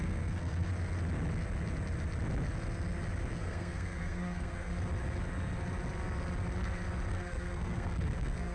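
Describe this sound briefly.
DJI Phantom quadcopter's four propellers and motors heard from its own onboard camera: a loud, steady low drone with a faint higher hum and wind on the microphone.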